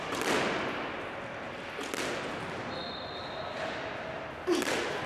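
Squash ball being struck with a racquet and hitting the court walls: three sharp cracks, one every two seconds or so, each with a short echo off the hard walls. A brief high squeak of court shoes on the wooden floor comes between the second and third hits.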